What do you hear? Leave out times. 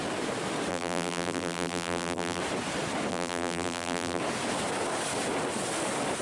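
Big ocean waves breaking and surf rushing, with wind buffeting the microphone: a steady, loud rushing noise.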